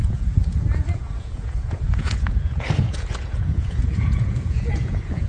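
Footsteps walking on stone paving, an irregular run of steps over a low rumble.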